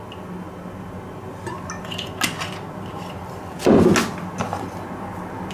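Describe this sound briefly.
Metal teaspoon clinking and scraping against a small stainless steel bowl while stirring a paprika-paste and olive-oil marinade.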